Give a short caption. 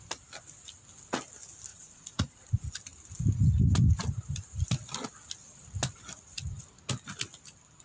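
Small hand digging tool chopping and scraping into dry soil in an irregular series of sharp clicks and knocks, with occasional low thumps.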